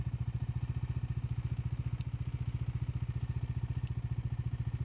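Bajaj Dominar 400's single-cylinder engine idling, a steady, even beat of about fifteen pulses a second. Two small clicks come about two and four seconds in.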